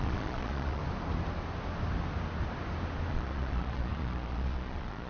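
Wind buffeting the microphone: a steady low rumble with a broader hiss above it.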